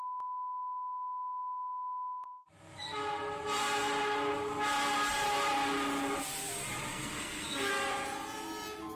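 A steady 1 kHz test-tone beep for about three seconds, then a diesel locomotive's horn sounding in long chords that change pitch every second or so, over engine and rail noise.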